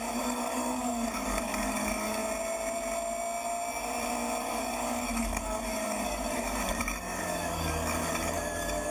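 Rally car's engine heard from inside the cockpit, driven hard on a special stage, its note climbing slowly and then dropping to a lower pitch about six and a half seconds in, with road and tyre noise underneath.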